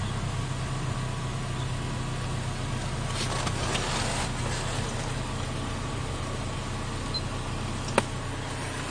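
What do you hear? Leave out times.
Nissan car engine idling steadily, heard first from inside the cabin.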